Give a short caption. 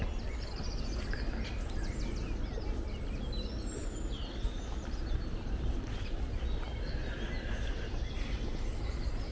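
Birds chirping and calling on and off over a steady rushing background noise, which the walker takes for running water, something like a waterfall.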